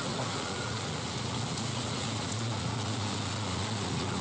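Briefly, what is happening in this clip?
Large bus engines running as buses pass on a hill road, a steady low drone with road noise.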